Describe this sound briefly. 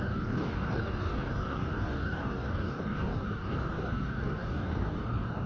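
Motorcycle riding along, heard through a mounted camera.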